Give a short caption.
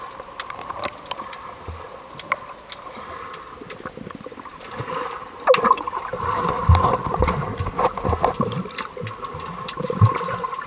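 Water sloshing and gurgling around a camera held underwater, with scattered sharp clicks and knocks under a faint steady hum.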